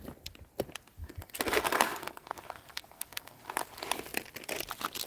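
Close, irregular crinkling and crackling with many sharp clicks, densest about one and a half seconds in.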